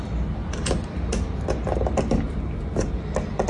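Wall light switch flicked on and off over and over, about a dozen quick plastic clicks in uneven runs; the room light does not come on.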